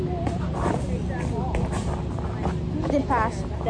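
Badminton racket striking a shuttlecock in a rally: a few sharp clicks spaced about a second apart, with faint voices in the background.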